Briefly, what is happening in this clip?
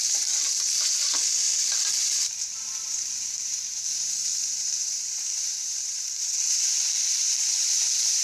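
Peanuts rattling and a spatula scraping as they are dry-roasted and stirred in a pan, in short irregular strokes.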